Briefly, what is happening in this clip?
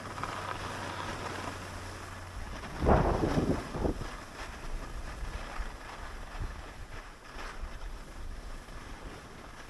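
Wind rushing over the camera microphone while skiing downhill, with the steady hiss of skis sliding on packed snow.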